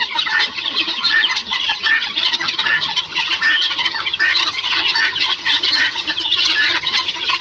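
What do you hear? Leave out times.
A flock of helmeted guineafowl calling while they forage: many short squawking calls overlap in a continuous chatter.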